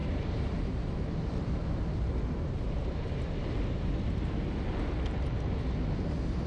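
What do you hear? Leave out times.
Steady low rumble of wind on the microphone with road noise, as from a camera on a moving bicycle.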